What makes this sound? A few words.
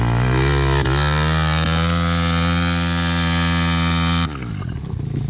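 motorcycle engine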